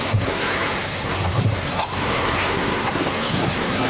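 Steady, even hiss of background noise, about as loud as the speech on either side.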